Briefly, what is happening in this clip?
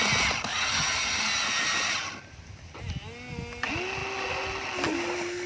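Electric motors of a Huina radio-controlled toy excavator whining in short runs as the boom, arm, bucket and turntable move. Each run starts and stops abruptly, and the pitch steps up or down as a different motion is driven.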